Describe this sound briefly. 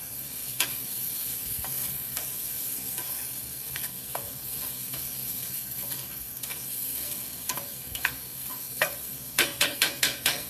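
Onions and mushrooms sizzling in a hot cast iron skillet.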